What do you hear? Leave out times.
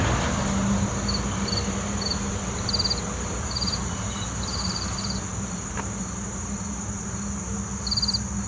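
Crickets chirping.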